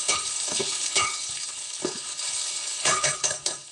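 Sliced onion, garlic and chili sizzling in hot oil in a nonstick frying pan while a spatula stirs them, with a sharp knock of the spatula against the pan about once a second. About three seconds in comes a quick run of louder, ringing knocks as the spatula is tapped on the pan, and then the sizzle quietens.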